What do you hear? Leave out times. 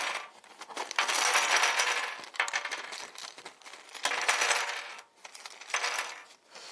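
Dozens of small 3D-printed nylon jigsaw pieces clattering as they are shaken out of a puzzle frame and spill onto a hard tabletop, in several bursts of rattling clicks.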